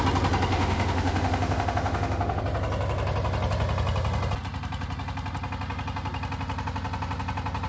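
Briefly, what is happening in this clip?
Kirloskar Mega T15 power tiller's single-cylinder diesel engine running under load while tilling soil, a rapid, even chugging.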